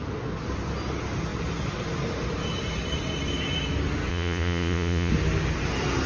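Steady outdoor market ambience: a continuous low rumble of road traffic with faint background voices.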